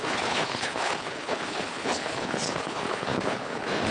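Low, steady hiss of a hall's background noise with a few faint clicks from the Subbuteo game as figures are flicked at the ball.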